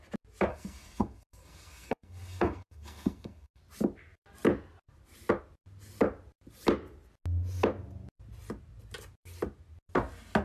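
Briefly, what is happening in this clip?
Paperback books tapped, nudged and set down on a shelf.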